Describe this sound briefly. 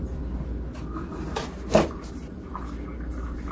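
Kitchen tap running into a stainless steel sink.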